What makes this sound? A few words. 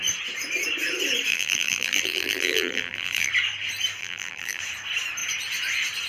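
pigeon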